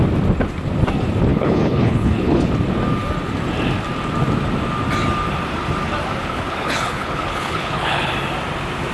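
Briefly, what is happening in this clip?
City street traffic noise: a steady background of vehicles running, with a thin steady whine.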